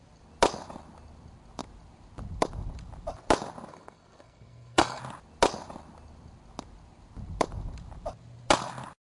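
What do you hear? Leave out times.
Homemade airsoft grenades going off: a string of sharp bangs and pops at irregular spacing.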